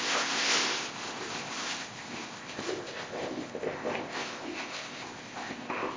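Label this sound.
packaging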